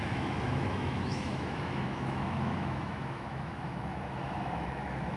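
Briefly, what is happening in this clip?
An engine running with a steady low hum that shifts slightly in pitch.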